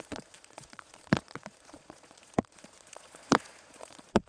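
Rain in a forest: heavy drops tapping at irregular intervals, four of them loud and a scatter of lighter ones, over a faint steady hiss.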